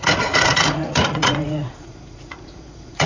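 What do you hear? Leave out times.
Scraping and knocking as a bowl is tipped and scraped out over a nonstick frying pan, in two loud spells.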